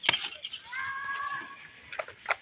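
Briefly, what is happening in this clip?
Cauliflower leaves torn, snapped and rustled by hand, as sharp cracks and crackles.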